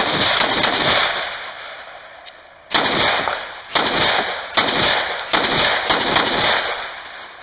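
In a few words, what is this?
rifle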